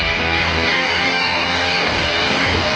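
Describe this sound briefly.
Two-stroke engine of a Lazer gas-powered ice auger running as it drills a hole through the lake ice.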